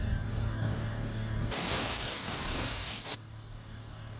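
Compressed-air blow gun blasting filings out of a chainsaw bar's groove: one loud hiss of about a second and a half, starting a little under two seconds in and cutting off suddenly. Underneath, the steady hum of the running air compressor.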